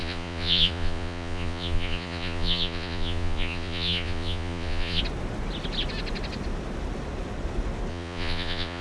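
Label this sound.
sparrow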